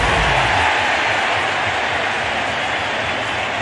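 Steady noise of a large stadium crowd, with a brief low thud at the very start.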